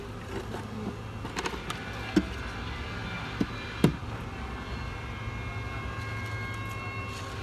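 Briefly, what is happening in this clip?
Honey bees buzzing in the air around an open hive, with a few sharp wooden knocks as hive boards are handled.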